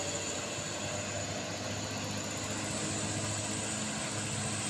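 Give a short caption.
Mitsubishi Colt Diesel truck engine fading as it pulls away.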